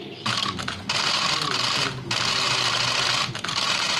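Many press camera shutters clicking rapidly and overlapping at a handshake photo op, with faint voices beneath. The clicking starts about half a second in and drops out briefly a little past two seconds.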